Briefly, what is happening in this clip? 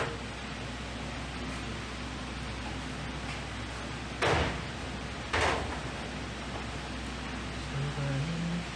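Kitchen cookware and ceramic bowls being handled: scattered clinks and knocks of metal and crockery.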